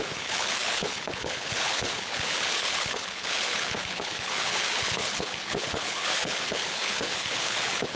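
Fireworks display: a continuous crackling hiss with many sharp, irregular bangs of shells going off, roughly three a second.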